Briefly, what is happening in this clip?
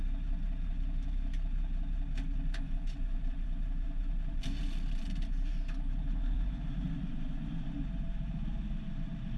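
Turbocharged Cummins NH-180 six-cylinder diesel of an International F-210D dump truck running under way, heard from inside the cab, with the engine note changing with the driver's gear shifts.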